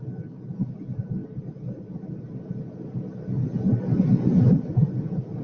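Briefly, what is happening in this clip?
Boat motor running steadily as the boat travels.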